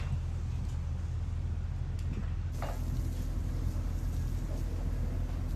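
Steady low engine hum with the hiss of rain over it, and a few short knocks.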